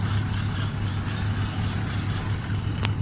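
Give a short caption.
Boat engine running steadily at idle with a low hum.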